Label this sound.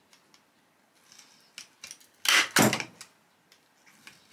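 staple gun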